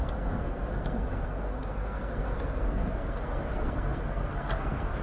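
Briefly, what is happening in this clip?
Car driving along: steady engine and road noise, heaviest in the low end, with a few sharp clicks and knocks scattered through it and two brief hissing swells early on.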